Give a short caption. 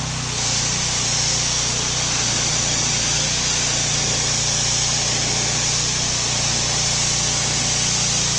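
Pressure washer running steadily, its small engine humming under the loud hiss of the water jet spraying a snowmobile's hood.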